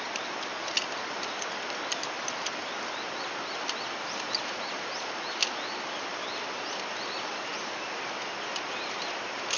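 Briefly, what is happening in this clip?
Small metal clicks and taps from the folding pot supports of an Iwatani Junior Compact Burner (CB-JCB) gas stove being handled and swung open.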